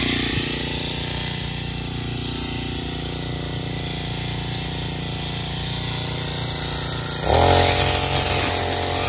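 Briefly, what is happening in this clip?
Backpack brush cutter's small engine idling steadily.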